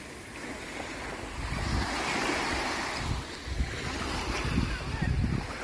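Small waves lapping and washing onto a sandy beach, the wash swelling and ebbing. Wind buffets the microphone in low gusts from about one and a half seconds in.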